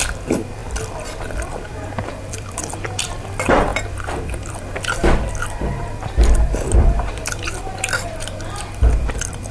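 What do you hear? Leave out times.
Close-up eating sounds: chewing, and a steel spoon clinking and scraping against a stainless steel bowl and plate in many short, sharp strikes.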